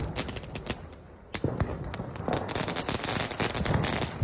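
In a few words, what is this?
firecrackers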